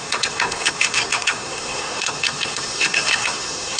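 Small, irregular clicks and ticks of a screwdriver and small screws as screws are unscrewed from a router's motherboard, with one louder click near the end.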